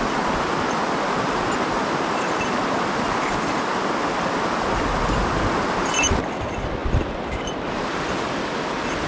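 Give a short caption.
Mountain stream rushing: a steady noise of flowing water.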